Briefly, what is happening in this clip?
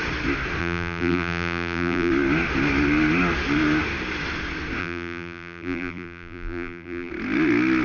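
Motocross bike engine heard from a camera mounted on the bike, revving up and dropping off again and again as the rider opens and closes the throttle around a dirt track.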